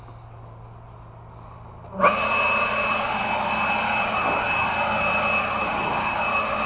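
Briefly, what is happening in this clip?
An electric power tool's motor running with a steady high whine and a rush of air.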